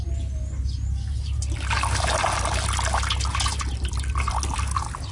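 Liquid splashing and trickling, growing louder about two seconds in and easing off near the end.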